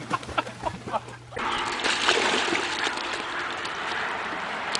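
Water splashing and sloshing as a dog swims close to the shore. It starts about one and a half seconds in as a steady rush.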